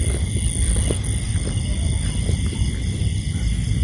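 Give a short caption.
Steady night chorus of insects such as crickets, a pulsing high-pitched trill, over a low rumbling noise.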